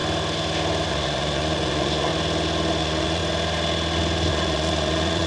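Honda NC750X's parallel-twin engine idling steadily, with one brief light knock near the end.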